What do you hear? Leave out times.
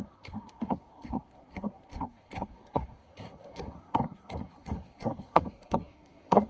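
Steel cleaver chopping on a thick wooden chopping block, mincing herbs into snail meat.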